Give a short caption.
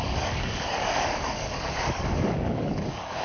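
Wind buffeting the action camera's microphone while skiing downhill, mixed with skis scraping and hissing over granular spring snow.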